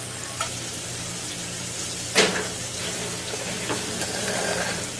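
Steady sizzling of meat frying on a tabletop grill, with a low steady hum underneath and one sharp clink about two seconds in.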